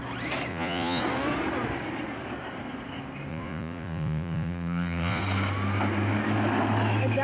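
Electric motor of a Traxxas Skully RC monster truck whining as it drives, its pitch sweeping up as it accelerates about half a second in and again near the end.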